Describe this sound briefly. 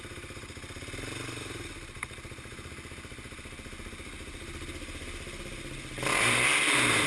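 KTM 390 Duke's single-cylinder engine running with wind rush as the bike rides.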